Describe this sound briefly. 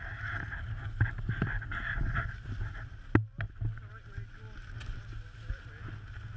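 Wind buffeting an outdoor camera microphone in gusts.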